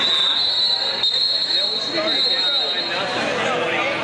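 Referee's whistle blown in one long, steady high blast that starts the wrestlers from the referee's position, over gym crowd chatter and shouting.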